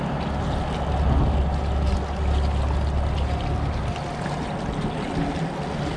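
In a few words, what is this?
wind and waves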